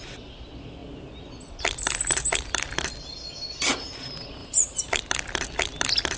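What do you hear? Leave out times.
Small metal trowel scraping and tapping wet cement mortar into a crack in a concrete surface, in repeated bursts of short scrapes and clicks. Birds chirp now and then in the background.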